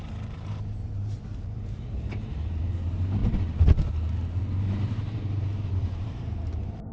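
Car engine running, swelling to a brief rev about halfway through as the car pulls away, then easing off, over a steady low hum.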